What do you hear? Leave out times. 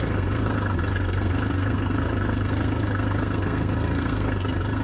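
Mariner 115 outboard motor running on a flushing hose, its newly replaced water pump pumping cooling water.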